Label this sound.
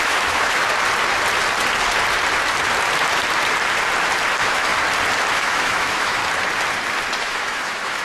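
audience applause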